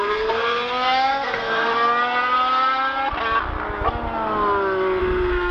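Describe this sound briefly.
Lotus Formula One car's engine accelerating.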